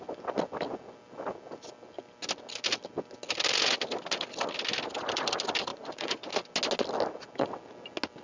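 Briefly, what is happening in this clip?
Roofing work with old barn sheet-metal roofing: irregular light knocks, clicks and taps.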